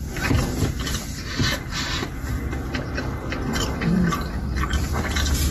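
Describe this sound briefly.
A person chewing and biting into a McDonald's crispy chicken sandwich, with wet mouth sounds and crunching bites.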